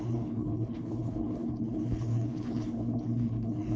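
Footsteps of a hiker walking on a dirt trail, a step about every half second or so, over a steady low rumble.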